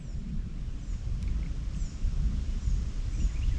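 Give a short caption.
Wind rumbling on the microphone.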